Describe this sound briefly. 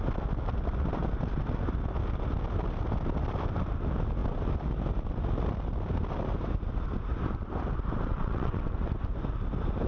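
Car being driven at speed, its running noise mixed with heavy wind buffeting on the microphone.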